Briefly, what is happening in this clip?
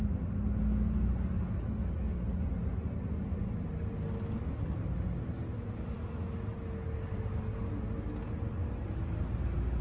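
Cabin noise of a moving route bus: a steady low engine and road rumble, with an engine tone that falls and rises again as the bus slows and picks up speed.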